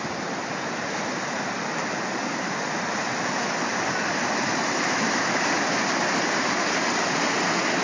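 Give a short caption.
White water rushing through a concrete artificial slalom course channel.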